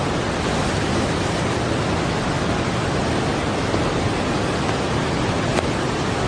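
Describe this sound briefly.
Steady rushing of river water, with three short sharp clicks of a knife against a plastic cutting board as potatoes are cut.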